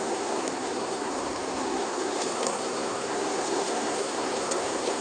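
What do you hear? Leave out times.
Cornstarch-and-egg-white-coated chicken wings deep-frying in oil at about 325°F, the lower-temperature first stage of the fry: a steady, dense sizzle with many small crackles and pops scattered through it.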